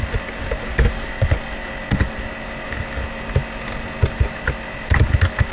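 Typing on a computer keyboard: irregular key clicks, sparse at first, with a quicker run of keystrokes about four and a half seconds in.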